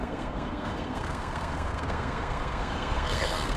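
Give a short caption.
Mountain bike riding a dirt trail: a steady rush of wind and tyre noise with the frame and parts clattering over bumps.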